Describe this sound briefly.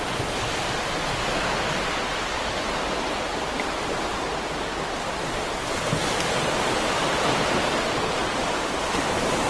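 Ocean surf: a steady rush of breaking waves that swells and eases slowly.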